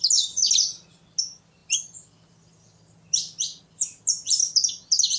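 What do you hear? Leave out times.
Saffron finch (Sicalis flaveola) singing a long run of rapid, high chirping notes.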